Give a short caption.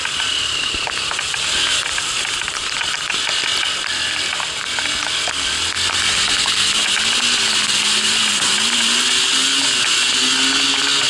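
Heavy rain and water spray hissing from a flooded road.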